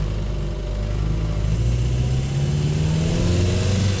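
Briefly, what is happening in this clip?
Triumph TR3's four-cylinder engine running as the car is driven, its note climbing in pitch as it accelerates and dropping back between climbs, several times over.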